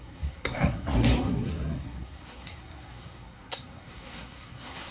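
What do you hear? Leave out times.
A man choking on hot sauce that went down his throat.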